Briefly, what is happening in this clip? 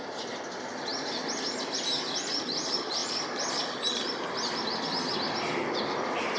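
Distant jet noise from a Boeing KC-767 tanker on approach.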